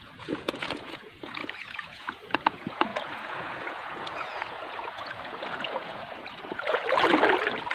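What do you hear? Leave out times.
Someone wading through shallow tide-pool water, a swishing slosh with each step.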